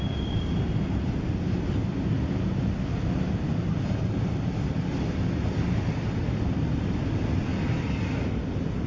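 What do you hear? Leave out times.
Loaded gondola cars of a freight pipe train rolling past with a steady, loud rumble of wheels on rail.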